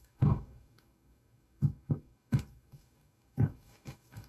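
A deck of tarot cards being tapped, cut and set down on a woven mat: about seven short knocks. The first, about half a second in, is the loudest.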